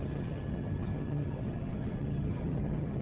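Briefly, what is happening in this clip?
Passenger express train rolling through a station, a steady rumble of coaches' wheels on the rails with a thin, steady high squeal running above it.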